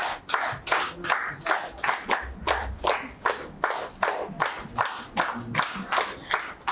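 Audience clapping in unison, a steady rhythm of about three claps a second.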